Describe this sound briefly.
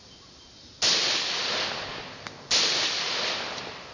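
Russian SKS semi-automatic rifle in 7.62x39mm firing ten shots.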